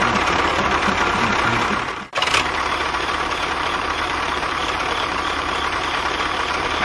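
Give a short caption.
Tractor engine running steadily.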